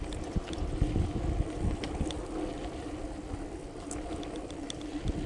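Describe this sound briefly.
Mountain bike descending a rough dirt and gravel track, heard from an on-board camera: wind rush on the microphone with constant rattling and knocks from the bumps.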